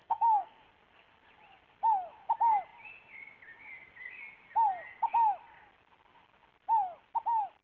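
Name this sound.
dove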